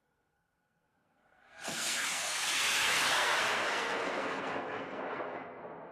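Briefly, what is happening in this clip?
Potassium nitrate and sugar solid-fuel rocket motor firing at liftoff.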